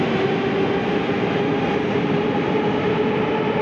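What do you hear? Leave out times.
An 81-740/741 Rusich metro train pulling out of the station.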